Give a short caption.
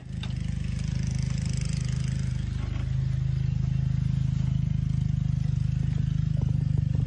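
A small engine running steadily in the background, a constant low hum.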